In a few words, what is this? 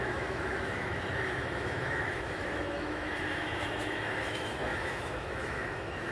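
ambient noise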